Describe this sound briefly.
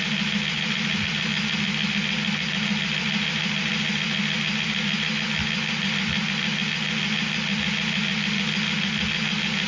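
Steady background hum with a faint hiss.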